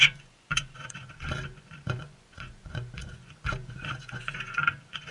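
Sulphur-crested cockatoos feeding from a dish close to the microphone: irregular clicks and knocks of their beaks pecking against the dish, with scraping in between.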